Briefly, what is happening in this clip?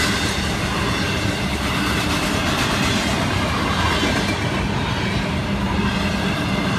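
Florida East Coast Railway intermodal freight cars, double-stack container wells and trailer flatcars, rolling past at steady speed: a continuous, even rumble of steel wheels on the rails.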